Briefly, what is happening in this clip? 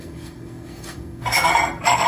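Plastic blender jar and lid being handled on a countertop: clicks and sharp knocks.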